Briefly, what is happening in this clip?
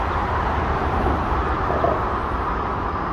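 Steady outdoor rumble of distant road traffic, swelling and fading.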